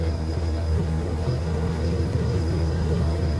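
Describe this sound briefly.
Boat engine running steadily.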